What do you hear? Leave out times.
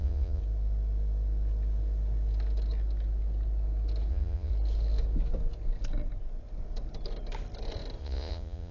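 Boat's outboard motor running steadily at trolling speed under a constant low rumble.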